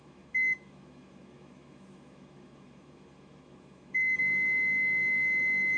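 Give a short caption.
Fluke 110 multimeter's continuity beeper.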